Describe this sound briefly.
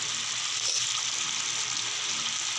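Thick fish curry simmering and sizzling in an aluminium pot.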